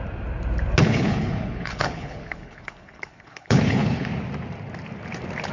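Fireworks going off: a sharp bang about a second in, scattered crackles and pops, then a heavy boom a little past halfway whose rumble fades away.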